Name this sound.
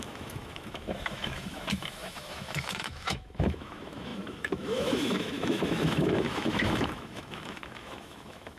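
clicks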